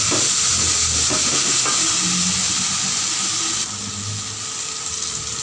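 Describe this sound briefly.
Chopped onions and tomatoes sizzling in oil in a stainless steel pan, sautéing for a curry base, while a wooden spatula stirs and scrapes against the pan.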